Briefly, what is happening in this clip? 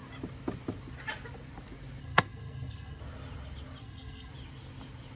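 Sharp knocks of a forged steel throwing star striking and biting into a weathered wooden beam.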